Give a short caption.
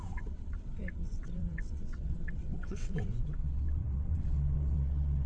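Low steady rumble of a car interior as it creeps through traffic.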